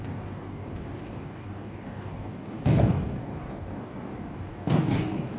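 Two heavy thuds on judo tatami about two seconds apart, each dying away quickly. They are a body hitting the mat as the uke is taken down.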